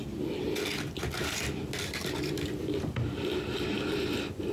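Close-up chewing of spicy Doritos tortilla chips: a run of irregular crisp crunches with the mouth closed.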